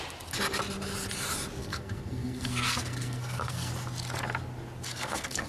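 Pages of an old hardbound book turned and flipped by hand, paper rustling in several quick sweeps.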